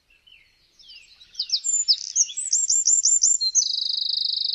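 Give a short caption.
Eurasian wren singing.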